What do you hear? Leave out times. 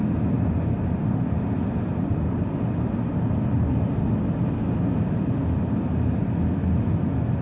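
Steady low rumble of a car cruising at highway speed, tyre and engine noise heard from inside the cabin.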